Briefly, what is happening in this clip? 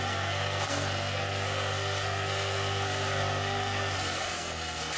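Petrol brush cutter running steadily while cutting long grass.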